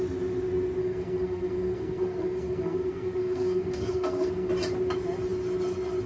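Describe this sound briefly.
Kitchen extractor fan running with a loud, steady hum.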